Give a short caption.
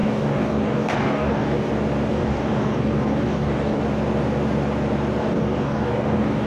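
Baseball pitches smacking into a catcher's leather mitt: several sharp pops.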